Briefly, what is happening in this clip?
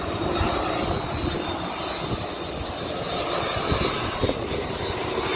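Airbus A330 jet engines on approach with landing gear down, passing low overhead: a high fan whine over a continuous rush of engine noise.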